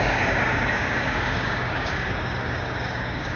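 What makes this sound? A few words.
traffic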